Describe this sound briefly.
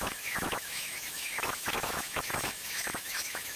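Onefinity CNC's 1/4-inch end mill cutting a 2D contour through plywood stock: a dense, irregular crackle of cutting over a faint steady high whine.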